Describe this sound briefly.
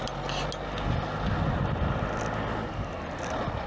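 Caterpillar 3406 14.6 L inline-six turbo diesel in a dump truck, running steadily and growing gradually louder.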